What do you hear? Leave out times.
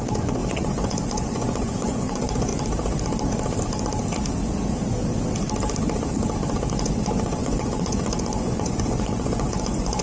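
Ginger tabby cat grooming itself up close: soft, wet licking and small clicking tongue and mouth sounds, with fur rubbing on the blanket, keeping on steadily.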